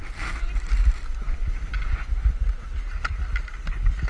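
Wind rumbling and buffeting on the microphone of a helmet-mounted camera, with a few small sharp knocks and faint voices of people around.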